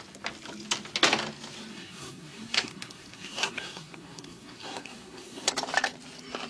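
Objects being handled and searched through: scattered rustling and light clattering, with louder clusters of clatter about one and a half seconds in and near the end, over a low steady hum.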